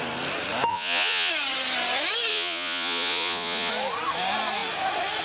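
Small nitro engines of several radio-controlled off-road trucks racing, their high-pitched whine sweeping up and down as they accelerate and lift off through the corners. A sharp click about half a second in, after which the sound is louder.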